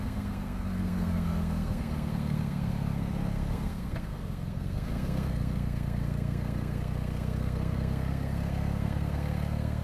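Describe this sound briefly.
BMW R nineT's air/oil-cooled boxer twin pulling hard, its note climbing steadily in each gear.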